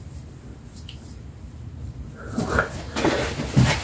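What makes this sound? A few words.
cloth rag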